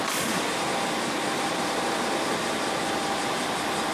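Steady hum of a diesel railcar's engine running at the station, with one short, loud burst of hiss about a third of a second in.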